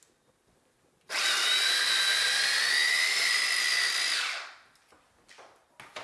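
Moulinex electric mini chopper running for about three seconds, blending chickpeas, beetroot and tahini into hummus, then winding down as the top is released. A few light clicks and knocks near the end as the chopper is taken apart.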